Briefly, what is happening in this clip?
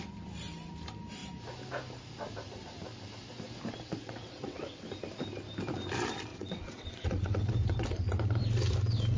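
Utensils knocking and scraping against an aluminium cooking pot.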